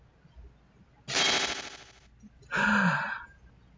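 A person's loud exhale into a close microphone, followed about a second later by a short, quieter voiced sound that falls in pitch.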